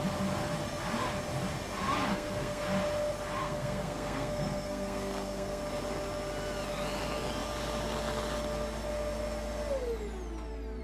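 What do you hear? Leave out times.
Vacuum cleaner running with a steady whine.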